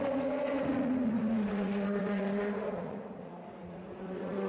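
Honda-powered Super Formula SF23 race car, with a 2-litre turbocharged four-cylinder, passing and running away down the straight at speed. The engine note glides down in pitch from about a second in and fades a little in the second half.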